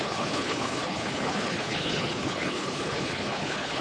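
Busy street ambience: steady traffic noise with the chatter of a passing crowd mixed in.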